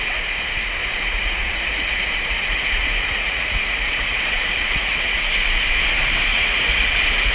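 Steady rush of the Salt River running fast at high water around a raft as it approaches a rapid, with a low rumble of wind on the microphone and a few soft low knocks.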